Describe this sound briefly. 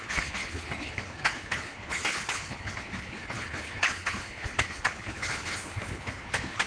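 JR Freight Koki container wagons rolling past as the freight train pulls out of the yard: wheels clacking and knocking over rail joints and points in a steady stream.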